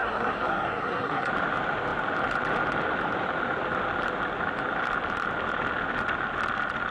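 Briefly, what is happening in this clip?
Onboard sound of a road vehicle under way.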